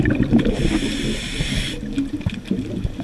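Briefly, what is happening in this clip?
A diver's breathing heard underwater.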